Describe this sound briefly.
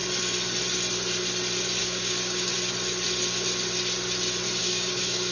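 Steady, unchanging hiss with a low hum underneath; no separate knocks or events.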